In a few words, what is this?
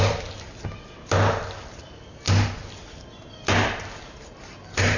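meat slapping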